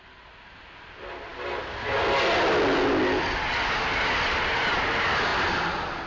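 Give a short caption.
Amtrak Keystone Service train led by an ACS-64 electric locomotive passing at speed.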